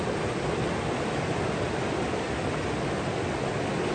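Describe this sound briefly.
Mountain river in spate with snowmelt, rushing and churning over boulders in white-water rapids: a loud, steady rush of water.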